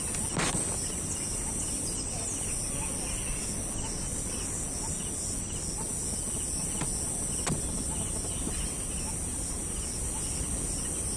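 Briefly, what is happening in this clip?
Steady, high-pitched insect chorus.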